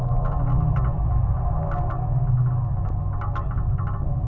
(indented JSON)
{
  "title": "Brooklyn Bridge, New York, Low Cables",
  "latitude": "40.71",
  "longitude": "-74.00",
  "timezone": "GMT+1"
}